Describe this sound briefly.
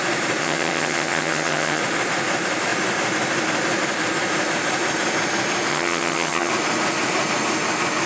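Model gas turbine running hard: a loud jet roar with a high-pitched whine.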